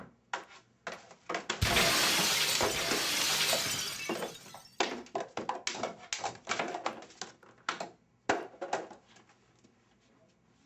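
Glass shattering: a loud crash of breaking glass starting about one and a half seconds in and lasting about three seconds, followed by a run of light taps and knocks.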